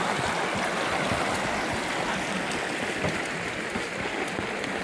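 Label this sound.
creek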